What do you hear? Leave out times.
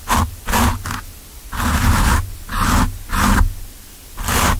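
Fingertips scratching roughly over a foam microphone windscreen, close on the mic: a quick, irregular run of short raspy scratches with a deep rumble under them.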